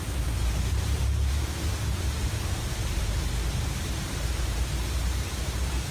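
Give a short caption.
Steady rushing hiss of a waterfall splashing into a pond, with an uneven low rumble underneath.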